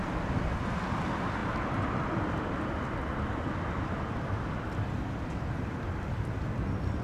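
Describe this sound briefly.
Steady outdoor traffic noise with wind rumbling on the microphone, as a Stadler Citylink tram-train rolls away along the track, growing slightly fainter.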